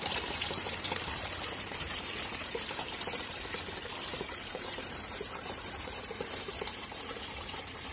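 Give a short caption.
Water pouring in a steady stream from a homemade fountain of cut plastic containers, splashing into the container below.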